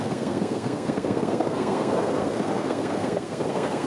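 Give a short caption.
Long-tail boat's engine running steadily while under way, with wind buffeting the microphone.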